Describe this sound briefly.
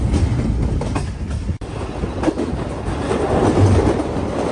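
Passenger train running at speed: wheels clacking over rail joints amid a steady rumble and rush of track noise.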